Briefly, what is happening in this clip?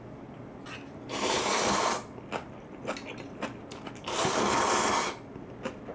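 Close-miked eating of ramen noodles and kimchi.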